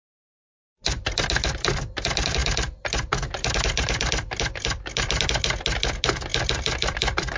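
Manual typewriter typing: rapid keystrokes, about six to eight a second, in runs broken by short pauses, starting about a second in.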